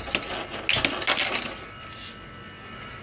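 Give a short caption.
A few light clicks and taps of small plastic parts and a circuit board being handled.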